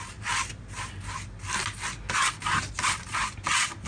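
A large paintbrush scrubbing watery acrylic paint across a canvas in quick back-and-forth strokes, about three a second.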